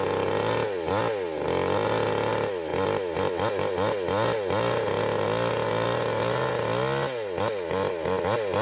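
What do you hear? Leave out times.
Oxford OXSW5800 two-stroke gasoline chainsaw cutting through a small tree trunk, the engine revving up and down in quick throttle pulses as it bites into the wood.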